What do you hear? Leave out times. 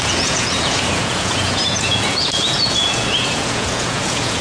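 Wild birds chirping and trilling throughout, including a quick run of falling notes heard several times.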